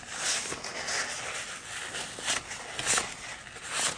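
Paper towel rustling and crinkling faintly as it wipes excess glue off a freshly fletched arrow, with a few brief crisp crackles.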